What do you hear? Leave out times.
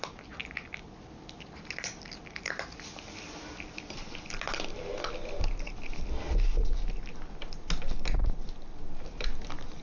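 A cat crunching its food from a ceramic bowl.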